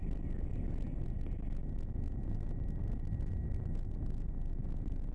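Helicopter in flight heard from inside the cockpit: a loud, steady rotor and engine rumble with a thin, steady high whine over it.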